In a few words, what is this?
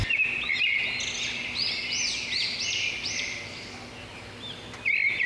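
bird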